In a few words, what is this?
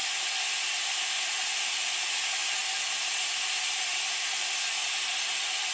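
hiss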